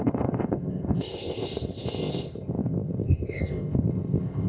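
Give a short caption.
Motorcycle engine running while riding, with wind rushing over the microphone.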